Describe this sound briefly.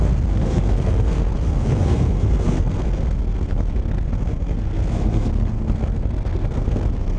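Vintage Fiat race car's engine running hard at racing speed, heard from the open cockpit with heavy wind noise on the microphone.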